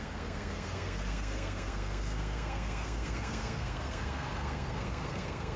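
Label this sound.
truck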